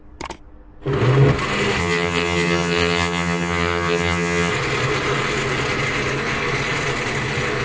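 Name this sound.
blender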